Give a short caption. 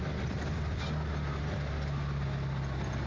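Jeepney's diesel engine running under way, heard loud from inside the open passenger cabin: a steady low drone whose pitch shifts a little a few times, with road noise and rattles over it.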